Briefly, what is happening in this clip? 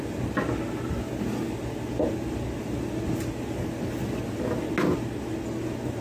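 Kitchen knife cutting through summer squash and striking a wooden cutting board: about six separate, irregular knocks.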